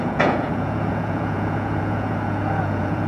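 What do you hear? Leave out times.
Heavy diesel engine of a Kato hydraulic excavator running steadily under load.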